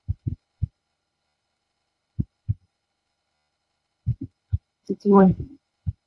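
Several faint, short low thumps at uneven intervals, then a brief burst of a woman's voice near the end.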